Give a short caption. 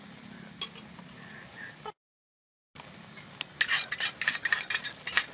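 A quick run of sharp metal clinks and taps from cooking utensils against the wok and seasoning containers, over a faint steady background.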